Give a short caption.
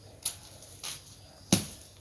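Hand blade chopping at shrub stems near the ground.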